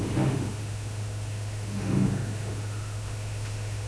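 Chalk writing on a blackboard: two short scratchy strokes, about half a second and about two seconds in, over a steady low hum.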